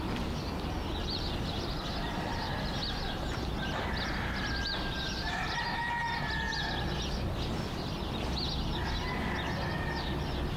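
Birds calling outdoors: short high chirps repeat every second or so, and two longer drawn-out calls come in about three and a half seconds in and again near the end, over a low steady rumble.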